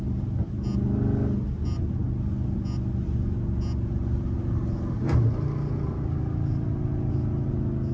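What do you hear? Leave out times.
Catless Dodge Charger Scat Pack's 392 HEMI V8 exhaust, heard from inside the cabin with the windows cracked, running loud as the car slows from about 70 to 45 mph.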